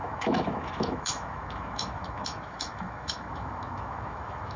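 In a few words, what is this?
clicks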